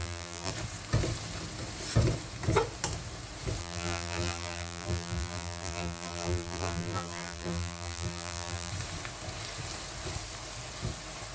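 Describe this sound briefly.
Sliced onions and whole spices sizzling in hot oil in a karahi while being stirred with a slotted spatula, with frequent scrapes and light knocks of the spatula against the pan over a steady frying hiss.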